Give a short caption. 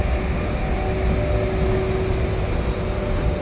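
EF81 electric locomotive running light at low speed past and away: a steady hum with several held tones over a low rumble.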